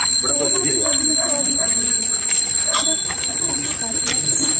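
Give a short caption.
Indistinct chatter of several people's voices in a moving crowd, with a few light clicks and a faint steady high-pitched whine.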